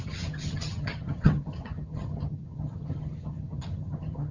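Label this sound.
handling noise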